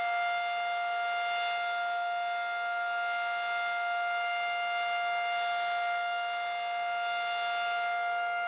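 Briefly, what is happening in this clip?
Federal Signal Model 7 outdoor warning siren sounding the Alert signal: one loud, steady tone that holds its pitch.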